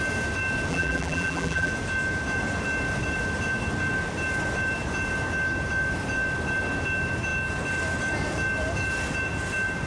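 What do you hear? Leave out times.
Norfolk Southern autorack freight cars rolling past at close range: a steady rumble and clatter of steel wheels on the rails. A high ringing tone holds steady over it throughout, fitting the grade-crossing bell.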